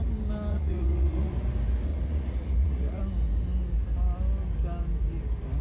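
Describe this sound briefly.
Road traffic heard from a moving vehicle: a steady low engine and road rumble.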